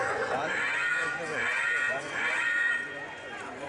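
A woman sobbing into a microphone, her high, wavering voice carried over loudspeakers with other voices around it; it eases off about three seconds in.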